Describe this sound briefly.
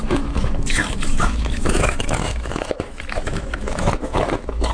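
A person biting into and chewing a chunk of granular, snow-like freezer frost ice close to the microphone.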